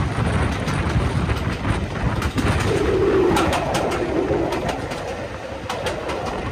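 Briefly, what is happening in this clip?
Steam-hauled passenger train running, its carriage wheels clattering steadily over the rails, heard from an open carriage window.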